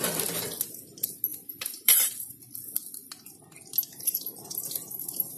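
Iron ladle stirring and scraping garlic and ajwain seeds frying in oil in an iron kadhai, with short clicks and metal-on-metal clinks, a sharp one about one and a half seconds in. A louder, lower sound comes near the start.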